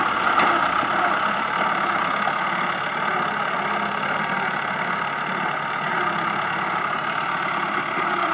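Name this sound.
loader engine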